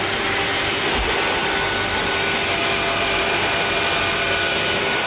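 Steady factory-floor machinery noise: a constant rushing sound with a few faint unchanging tones running through it.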